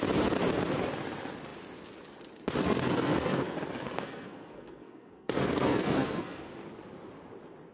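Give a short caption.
Firework cake firing its shots one after another.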